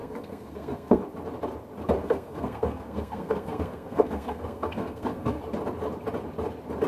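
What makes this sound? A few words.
washing machine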